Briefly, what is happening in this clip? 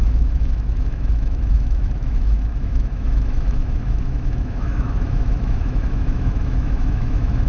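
Car driving slowly over a snow-covered road, heard from inside the cabin: a steady low rumble of engine and tyres.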